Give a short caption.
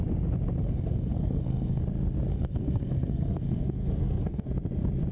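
Cruiser motorcycle engine running steadily while riding at highway speed, a constant low drone.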